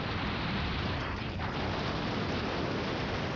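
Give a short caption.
Electric go-kart at speed, heard from a camera mounted on the kart: a loud continuous rush of wind and tyre noise, with a low hum from the electric motor that comes and goes.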